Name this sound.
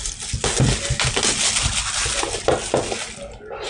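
shrink wrap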